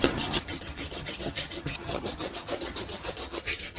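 A small hand brush scrubbing the dried suede upper of a work boot in quick back-and-forth strokes, several scratchy strokes a second. It is the brushing-out of suede that has dried after wet cleaning.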